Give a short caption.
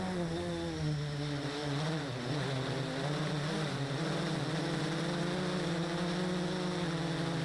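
Blade 350 QX quadcopter's brushless motors and propellers whining, the pitch rising and falling as the throttle changes through the flight. It is heard from the camera on board the drone, with a low rumble at times.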